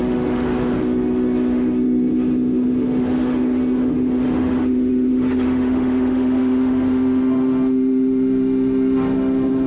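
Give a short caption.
Motorcycle engine running at a steady cruising speed, with an even, unchanging hum.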